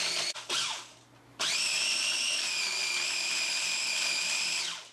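Food processor motor pulsing as it grinds gingersnap cookies into crumbs. A burst cuts off about half a second in, a brief pulse follows, then a steady whining run of about three seconds stops just before the end.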